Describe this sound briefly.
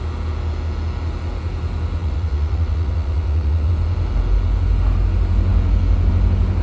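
TIG welding a steel pipe joint: a steady low electrical hum and arc buzz.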